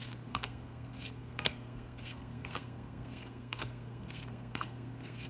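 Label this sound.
trading cards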